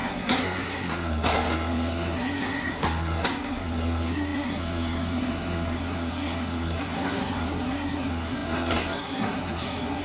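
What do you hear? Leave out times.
Hitachi EX200 excavator's diesel engine running with a low, steady drone, with brief knocks and clanks now and then.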